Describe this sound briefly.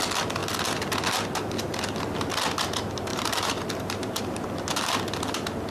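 Plastic clicking and clacking of a 5x5x5 V-Cube puzzle's layers being turned in quick, irregular runs.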